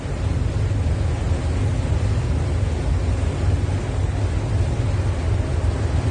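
Steady, loud deep rumble on the open deck of a moving ferry: wind buffeting the phone's microphone over the drone of the ferry's engines and wake.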